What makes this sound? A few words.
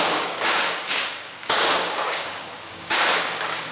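gunshot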